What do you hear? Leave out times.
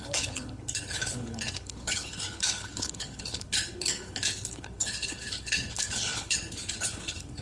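Spoons and forks clinking and scraping on plates as several people eat, in a scatter of irregular sharp clinks.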